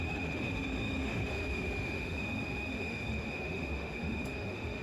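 Paris Métro train pulling out of the station: a low rumble of the cars on the track with a steady high-pitched whine over it, easing off slowly as the train goes away.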